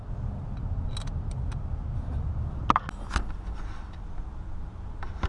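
A wrench clinking on the nuts of the exhaust manifold studs as they are tightened: scattered sharp metallic clicks, the loudest about two and a half seconds in, over a steady low rumble.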